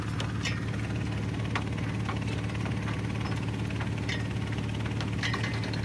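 Bore well drilling rig's engine running steadily, with occasional sharp knocks.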